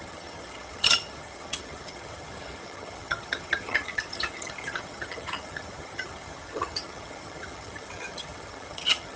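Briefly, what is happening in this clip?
Scattered light clinks and taps of glass, ice and tableware on a wooden counter.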